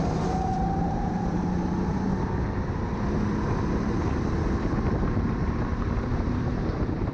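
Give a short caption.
Kart engine heard onboard at speed, its pitch climbing steadily as it revs out on the straights and dropping back sharply when the driver lifts for corners, a few times over.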